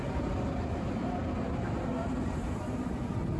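Tokyu 8500-series electric commuter train pulling out of the station, its rear cars rolling close past with a steady rumble of wheels on rails.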